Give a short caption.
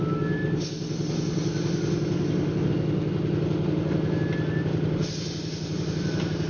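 Antonov An-2's nine-cylinder radial engine running steadily at low power as the biplane taxis on grass, heard from inside the cabin. Bursts of hiss come and go over the engine sound several times.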